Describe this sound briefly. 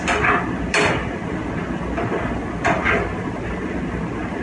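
A cooking utensil scraping and knocking against a frying pan as chicken pieces are turned, a few short strokes at irregular intervals.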